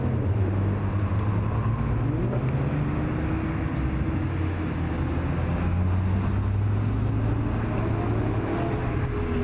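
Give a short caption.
Sports car engines in a slow procession going by, exhaust notes swelling and fading as each car passes.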